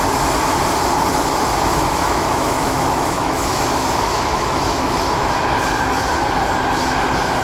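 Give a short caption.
Interior running noise of a C751B metro train in motion: a steady rumble of wheels on rail with an electric motor whine, heard inside the carriage.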